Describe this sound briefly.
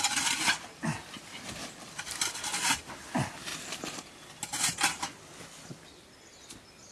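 Wet cow dung and leaf-litter bedding being scraped up and flung out of a cowshed, heard as irregular rustling, scraping bursts with short pauses between.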